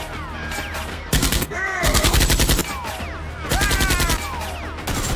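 Bursts of automatic gunfire, about a dozen shots a second: a burst ending right at the start, then four more bursts, the longest in the middle, with falling whistling tones between them.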